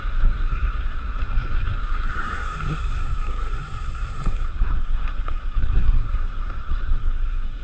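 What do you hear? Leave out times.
Wind buffeting the camera microphone and mountain-bike tyres rolling on asphalt during a fast coasting descent, a rough low rumble that swells and dips, with a steady high hum.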